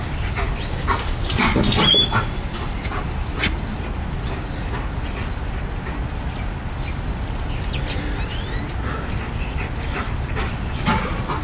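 A dog's brief vocal sounds: a short cluster about one and a half seconds in and a single one near the end, over a steady low background rumble.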